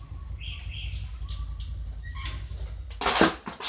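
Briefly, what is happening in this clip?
Hands and a steel trowel working wet cement mortar: scraping, patting and rustling handling noises.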